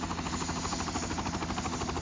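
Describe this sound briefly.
Helicopter running on the ground with its main rotor turning, giving a rapid, even chopping pulse over a steady engine drone.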